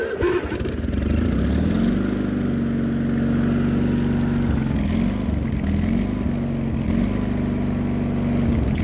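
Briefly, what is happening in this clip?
John Deere 317 garden tractor's Kohler twin-cylinder engine on a cold start.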